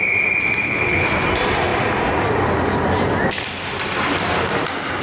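Ice hockey faceoff: a single high, steady whistle for about a second and a half, then sticks clacking sharply against each other, the puck and the ice as the puck is dropped and fought for, over a murmur of rink voices.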